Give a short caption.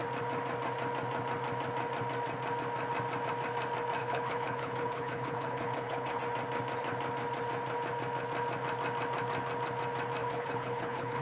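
Domestic sewing machine running steadily at speed for free-motion quilting.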